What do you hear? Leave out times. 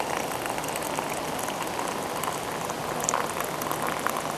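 A thin stream of hot drink poured from a metal camping pot into a metal mug, spattering and trickling steadily as the mug fills.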